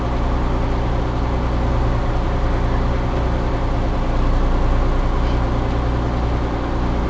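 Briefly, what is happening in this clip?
Small river ferry's engine running steadily underway: an even, low drone.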